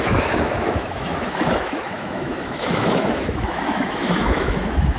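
Small waves washing in over the sand at the water's edge, rising and falling in repeated swashes, with wind on the microphone.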